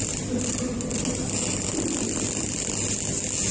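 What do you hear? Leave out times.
MIG welding arc.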